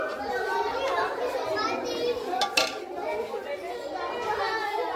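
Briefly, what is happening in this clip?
Many young children talking and calling out at once, a busy babble of small voices with no single speaker standing out.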